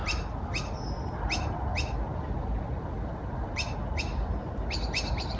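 Small bird calling: short, sharp chirps that drop quickly in pitch, often in pairs, with a quicker run of them near the end, over a low steady background rumble.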